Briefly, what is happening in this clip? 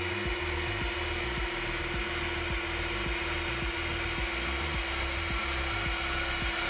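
Makita 700C compact router, run as a CNC spindle, whining steadily at a constant pitch as its carbide burr bit cuts a black sheet.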